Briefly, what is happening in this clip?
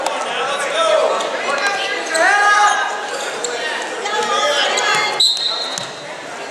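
Shouting voices from the sidelines, echoing in a gymnasium, over the scuffle of a wrestling bout, with a few dull thuds.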